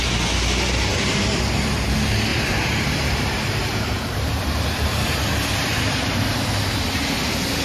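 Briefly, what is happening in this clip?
Street traffic on wet roads: tyres hissing past.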